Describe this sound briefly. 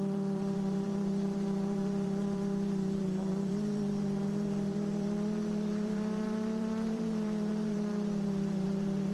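DJI F330 quadcopter's brushless motors and propellers buzzing steadily, heard from the camera on board, the pitch wavering as the throttle changes.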